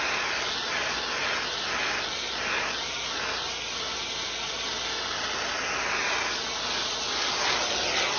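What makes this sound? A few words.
pressure washer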